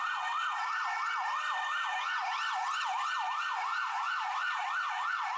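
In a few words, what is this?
ambulance siren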